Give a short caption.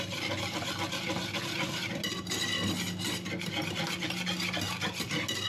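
A kitchen utensil scraping and stirring against a saucepan of cream in a continuous scratchy rub, with a steady low hum underneath.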